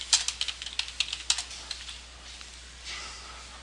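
Typing on a computer keyboard: a quick run of about nine keystrokes in the first second and a half, then the keys fall quiet.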